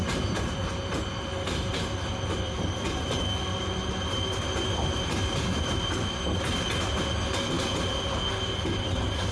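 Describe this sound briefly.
TEP70 diesel locomotive's 16-cylinder 2A-5D49 engine working under load as it accelerates a passenger train up a grade. It makes a steady low drone with a high whine that rises slowly. Wheels click irregularly over rail joints.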